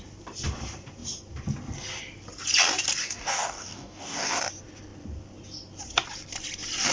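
Paper rustling in several bursts as a thin printed user manual is opened and its pages turned by gloved hands, with one sharp click a little past the middle.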